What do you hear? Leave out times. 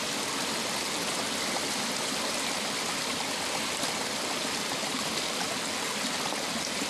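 Shallow rocky stream running steadily, a continuous rush of water.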